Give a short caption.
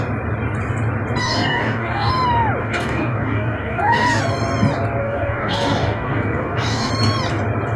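Young kittens mewing again and again.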